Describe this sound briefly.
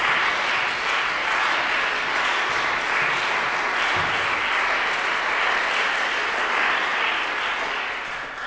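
Audience applauding steadily.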